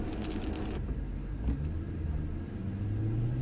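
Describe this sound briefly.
Car cabin at highway speed on a wet road: steady rumble of tyres and engine, with many small ticks of rain on the windshield.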